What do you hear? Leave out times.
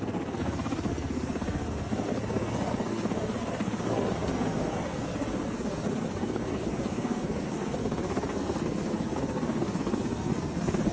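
Mil Mi-17 military transport helicopter hovering close by: a loud, steady rotor beat over the continuous roar of its turbines.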